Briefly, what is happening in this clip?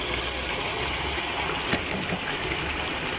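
Soft boiled eggplant pieces tipped from a plastic colander into a pot of onions and peppers frying in oil.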